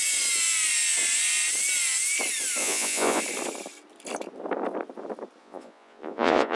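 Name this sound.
cut-off saw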